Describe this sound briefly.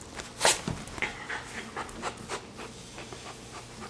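Small white dog panting close up, with irregular scratchy rustles and knocks as it is handled and its fur brushes against the microphone.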